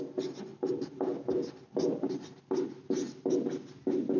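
Marker pen writing on a whiteboard: a run of short squeaking strokes, about three a second.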